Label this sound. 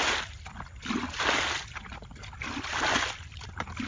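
water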